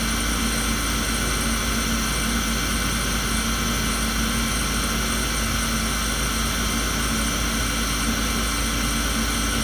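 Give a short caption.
QTN-350-IIMY CNC lathe with Y-axis running through a machining cycle: a steady machine hum with several high whining tones from the spindle and axis drives.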